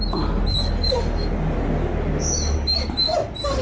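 Small long-haired dog whimpering at a closed door in a series of short, high whines, excited and waiting for its owner to come home.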